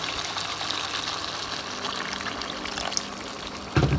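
Water poured in a steady stream into a pot of spinach and meat curry. About four seconds in there is a short loud thump.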